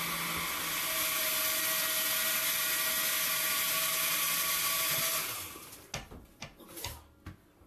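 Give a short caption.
Countertop blender running, blending a pink strawberry and strawberry-yogurt mixture with a steady motor hum.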